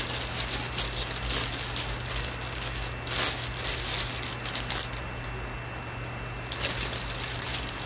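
Clear plastic bag crinkling and rustling as it is handled, in irregular crackles, with a short lull a little past the middle.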